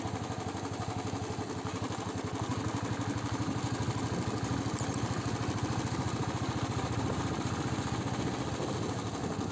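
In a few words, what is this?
vehicle engine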